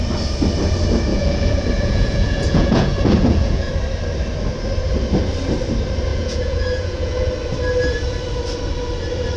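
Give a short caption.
Intercity passenger train rolling slowly, heard from inside the carriage: a steady rumble under a steady whine.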